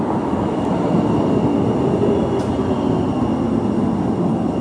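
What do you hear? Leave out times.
Stadler Class 399 tram-train running past at close range.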